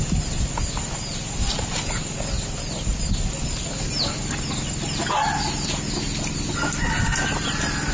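Domestic chickens clucking in the yard over a run of short, high, falling chirps, two or three a second; a louder call comes about halfway through, and a rooster starts to crow near the end.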